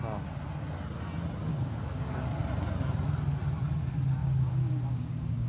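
Steady low hum of a motor vehicle engine, growing louder through the middle and easing toward the end.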